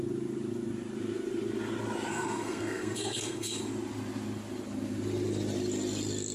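A motor vehicle's engine runs steadily in the background and dies away near the end. Thread drawn through a shoe sole during hand-stitching gives a couple of short rasps about three and a half seconds in.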